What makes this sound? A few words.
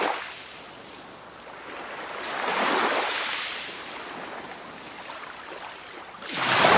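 ocean waves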